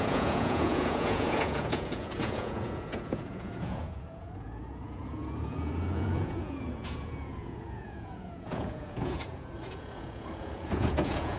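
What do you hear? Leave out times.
Garbage trucks' diesel engines running steadily.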